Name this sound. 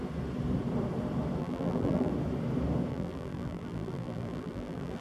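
thunder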